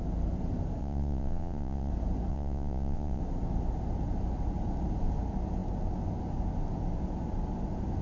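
Steady low rumble of a car driving along, engine and tyre noise heard from inside the cabin.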